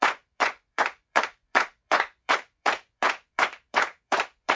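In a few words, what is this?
clapping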